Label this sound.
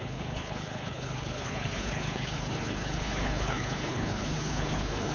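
blower fan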